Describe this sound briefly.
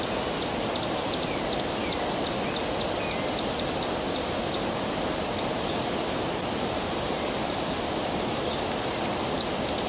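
Outdoor bird ambience: many short, high chirps repeating over a steady rushing background.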